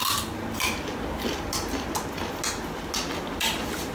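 Crisp bite into an unripe green ambarella (cóc Thái) followed by crunchy chewing: sharp crunches, about two a second, the first bite the loudest.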